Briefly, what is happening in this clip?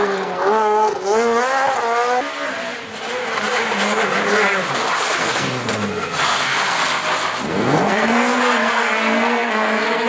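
Rally cars passing at speed one after another, their engines revving hard, the pitch climbing and dropping with each gear change and lift, over tyre and gravel noise.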